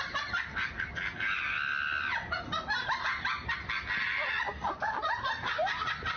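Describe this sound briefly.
A crowd screaming and laughing.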